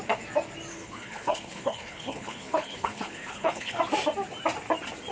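Chickens clucking: short calls in quick succession, a few each second.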